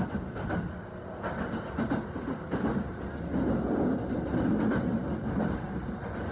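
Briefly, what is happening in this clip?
Kintetsu electric train pulling away and picking up speed.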